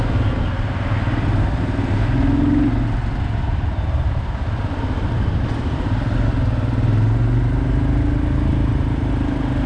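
Royal Enfield Himalayan's 411cc single-cylinder engine running at low road speed, its note shifting slightly with the throttle, over steady road and wind noise.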